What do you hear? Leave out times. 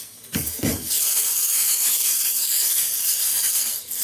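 A knife peeling the skin off an apple mango held in the hand, close to the microphone.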